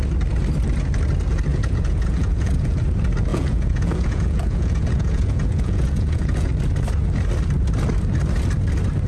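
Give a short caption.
Vehicle driving along an unpaved dirt track, heard from inside the cab: a loud, steady low rumble of engine and tyres on the rough surface.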